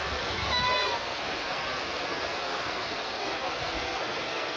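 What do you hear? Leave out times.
Fast mountain river rushing over rocks in white-water rapids: a steady, unbroken rush of water.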